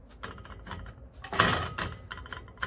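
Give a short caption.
Paper towels crinkling and rustling as a hand presses them down over fried flaked almonds, blotting off the oil.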